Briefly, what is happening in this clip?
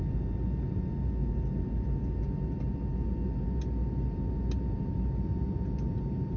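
Steady in-flight cabin noise of an Airbus A321neo: a deep rumble of airflow and its Pratt & Whitney PW1100G geared turbofan engines.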